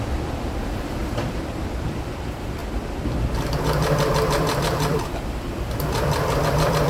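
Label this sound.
sewing machine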